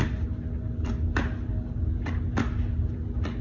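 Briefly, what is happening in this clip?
Tarot cards being shuffled by hand.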